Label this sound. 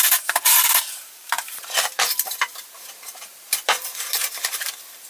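cordless drill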